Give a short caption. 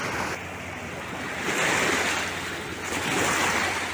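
Small sea waves breaking and washing over a pebble beach.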